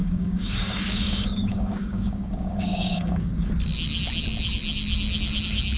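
Fly reel clicking and buzzing as a hooked snook pulls line against the drag. It comes in short bursts at first, then a steady high buzz starts suddenly about three and a half seconds in.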